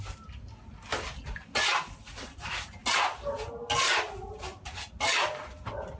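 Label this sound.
dog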